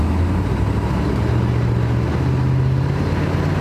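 Chevrolet El Camino's 454 big-block V8 running on the road, its note rising in steps as it speeds up. It runs rough, which is first put down to the engine being cold and later to too much fuel from a stuck carburettor float.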